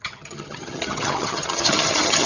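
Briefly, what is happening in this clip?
Dried tiger nuts poured from a plastic bag into a plastic colander standing in water.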